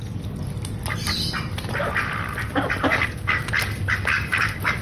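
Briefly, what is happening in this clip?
Domestic ducks quacking.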